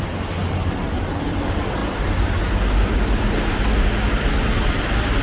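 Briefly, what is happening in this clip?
Road traffic on a rain-wet street.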